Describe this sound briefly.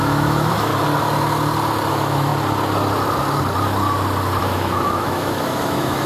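Suzuki GS500E's air-cooled parallel-twin engine running under way, its note falling and rising several times as the rider changes speed and gears.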